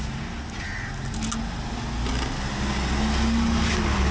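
Road traffic: a motor vehicle's engine growing louder as it approaches and passes close by, its pitch swelling and then dropping near the end. Two sharp clicks, one at the start and another about one and a half seconds in.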